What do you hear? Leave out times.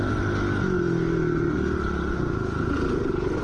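Kawasaki KLX110's small single-cylinder four-stroke engine under way, its pitch rising and falling again and again as the rider accelerates, shifts and backs off.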